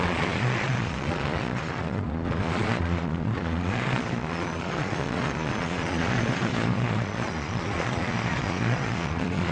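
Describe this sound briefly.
Wind rushing over the microphone of an Inmotion V11 electric unicycle ridden at full speed on a rough trail: a loud, steady rush. A low hum sits underneath and drops out briefly a few times.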